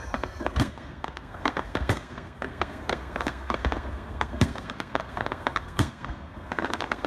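Aerial fireworks shells bursting with a deep boom every one to two seconds, amid many sharp crackling pops, with a rapid flurry of crackles near the end.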